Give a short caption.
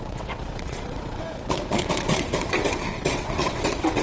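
Footsteps crunching through dry leaves, twigs and brush.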